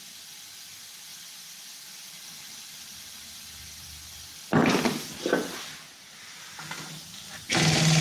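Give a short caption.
Pneumatic impact wrench running on the lug nuts of an International Harvester 1086 tractor's rear wheel. It runs in two bursts.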